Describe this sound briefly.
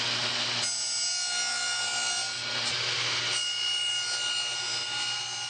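Craftsman 10-inch radial arm saw running steadily while its blade cuts a notch in a wooden board in repeated passes.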